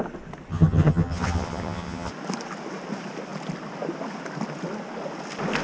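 Wind buffeting the action camera's microphone with a few loud knocks in the first second or so, then the steady hiss of running creek water with scattered small clicks.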